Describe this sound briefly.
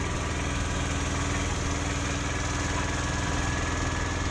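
A small motorcycle engine running steadily at cruising speed, heard from on the moving bike.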